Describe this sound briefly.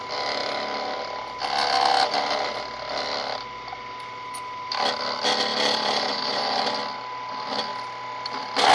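Benchtop milling machine with an end mill partially cutting away a metal part held in a vise.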